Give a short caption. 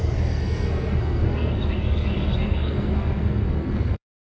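Outdoor ambience.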